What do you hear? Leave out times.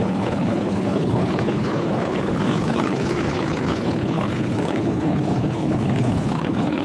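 Many motorcycle engines running together as a loud, steady drone, their pitches wavering up and down.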